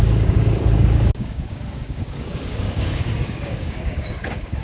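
A motor scooter's engine running with a steady low hum, cutting off abruptly about a second in and leaving quieter outdoor background noise.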